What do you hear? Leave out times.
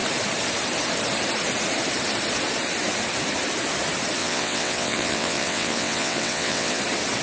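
Mountain stream running high and fast, water rushing steadily over rocks and small cascades.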